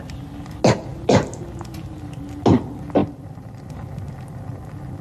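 A woman crying: four short sobbing gasps in two close pairs, the pairs about a second and a half apart.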